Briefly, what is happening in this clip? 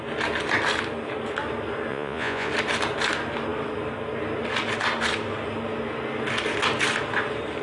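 Kitchen knife slicing okra into rounds on a wooden cutting board.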